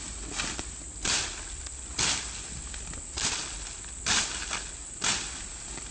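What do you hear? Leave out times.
A steady, high insect drone, broken by six sharp cracks at irregular intervals as dense resam fern (Dicranopteris) stems are trampled and snapped down.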